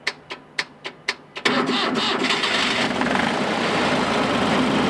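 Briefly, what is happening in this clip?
Small utility truck's engine being cranked on the starter.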